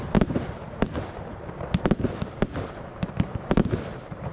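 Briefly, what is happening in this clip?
Aerial fireworks.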